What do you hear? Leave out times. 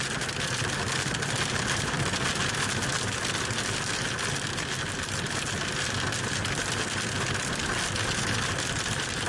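Heavy hail about an inch across pelting down, a dense, steady clatter of countless small impacts.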